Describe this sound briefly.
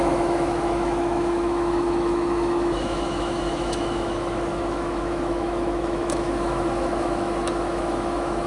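Small wood lathe running steadily with a dust extractor drawing through the hood, while sandpaper rubs the spinning resin pen blanks.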